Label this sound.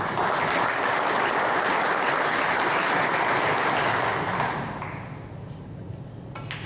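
audience applause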